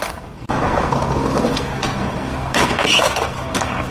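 Skateboard clattering on brick pavers after a bail, with a cluster of sharp knocks about three seconds in, over a steady low hum.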